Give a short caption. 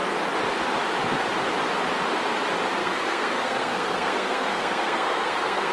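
Steady, even hiss that does not change throughout, with a few faint low thumps here and there.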